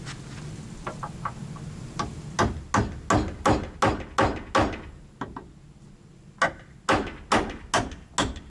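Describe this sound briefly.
Hammer driving nails into timber.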